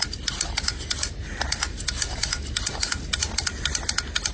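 Small ice-fishing rod reel clicking as line is wound or let out: a quick, uneven run of sharp, light clicks.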